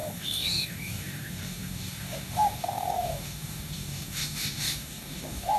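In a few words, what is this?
dove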